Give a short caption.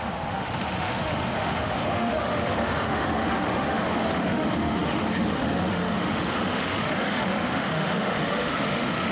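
Class 33 diesel locomotive hauling a passenger train.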